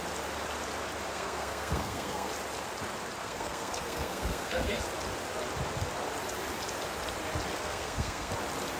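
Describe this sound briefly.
Steady rain falling on a roof, an even hiss that holds without a break.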